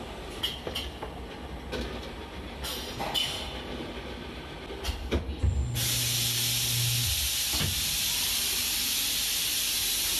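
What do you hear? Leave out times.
Four-head liquid filling machine running: scattered clicks and knocks from the bottle conveyor and stops.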